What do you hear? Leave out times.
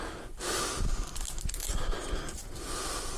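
Soft handling noise from a short HDMI cable and its metal plug being turned over in the hands, with a few light clicks, and breathing close to a clip-on microphone.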